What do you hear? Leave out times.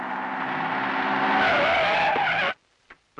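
Jeep engines running hard, their pitch slowly climbing, with tyres skidding on a dirt road.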